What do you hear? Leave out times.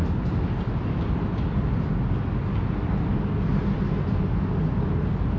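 A steady low rumble of noise.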